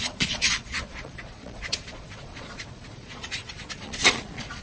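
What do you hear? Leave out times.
Flour being sifted through a plastic sieve over a mixing bowl, the sieve tapped and shaken by hand.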